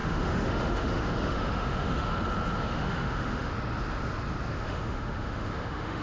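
Motorcycle riding noise: heavy wind rumble on the microphone over the running engine, with a faint steady whine that fades out about halfway. The whole sound slowly gets quieter.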